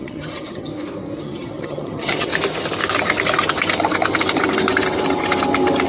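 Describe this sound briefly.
Air escaping from the inflated balloon through the straw of a homemade balloon-powered boat. It starts faint and steady.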